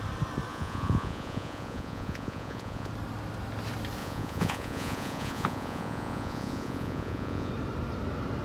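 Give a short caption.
Steady low hum of a Hyundai YF Sonata idling.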